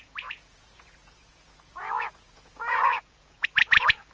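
Common quail calling: a few quieter clipped notes at the start, two longer, lower nasal notes around the middle, then a quick run of sharp, loud notes near the end.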